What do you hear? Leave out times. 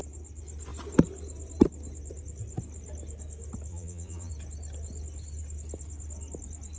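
Cricket trilling steadily, a fast, even pulsing high tone, over a low hum.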